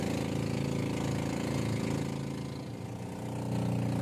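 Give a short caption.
Motorized outrigger boat's engine running steadily under way.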